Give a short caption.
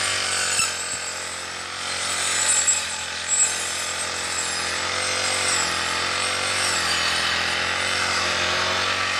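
Brush cutter running steadily as its blade cuts tall grass, the motor's pitch wavering up and down with the load.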